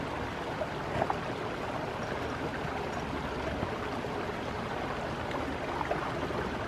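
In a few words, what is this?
creek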